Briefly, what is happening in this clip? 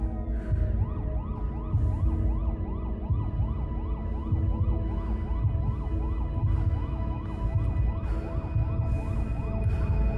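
Emergency-vehicle siren.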